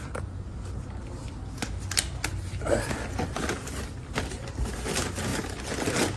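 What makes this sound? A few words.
plastic bag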